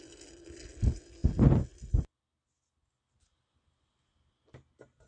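Water pouring from a kettle into a ceramic pot, a steady faint splashing hiss, with loud dull thumps of handling on the phone microphone about a second in. The sound cuts off abruptly at about two seconds, leaving silence broken by a few faint clicks near the end.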